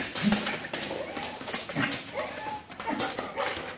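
Dog whining in a string of short rising-and-falling whimpers over quick panting, excited and eager for the tug toy.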